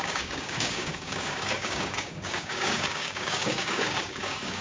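White packing paper crinkling and rustling continuously as wrapped figurines are pulled out of a cardboard box and unwrapped.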